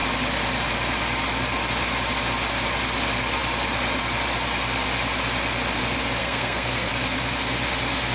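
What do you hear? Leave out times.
Large sawmill band saw running steadily as its blade rips lengthwise through a teak log fed on the carriage: a loud, even noise of blade in wood over the steady hum of the machine.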